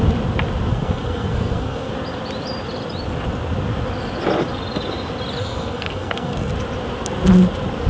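Honeybees from a small colony buzzing in and around an opened nuc box, a steady hum with two short louder buzzes near the end. Light scraping clicks of a hive tool on wax comb come and go.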